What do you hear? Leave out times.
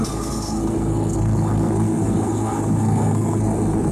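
Riding lawn tractor's engine running steadily as the tractor mows, its low hum dipping slightly a couple of times.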